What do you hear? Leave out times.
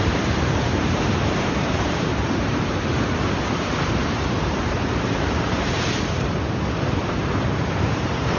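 Sea surf washing and breaking against rocks as a steady rush, with wind buffeting the microphone.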